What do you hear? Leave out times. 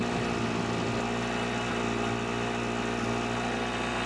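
Outboard motor of a Maxus 24 sailing yacht running steadily under way.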